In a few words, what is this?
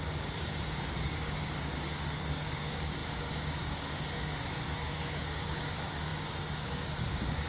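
jet engine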